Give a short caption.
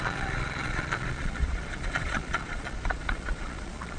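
Horses walking along a river.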